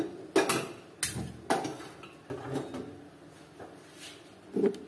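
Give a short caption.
Aluminium pressure cooker and its lid knocking and clattering against the gas stove and counter as they are handled: a string of irregular metal knocks.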